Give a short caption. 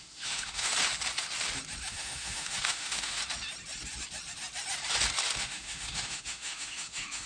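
Lesser coucal nestlings giving continuous raspy, squealing begging calls for food. The calls come in a rapid, steady chatter.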